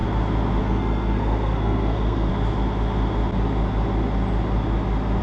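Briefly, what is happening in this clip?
Diesel engine of a log truck with a truck-mounted log loader running steadily, a low drone with an even pulse, as the loader is put to work unloading logs.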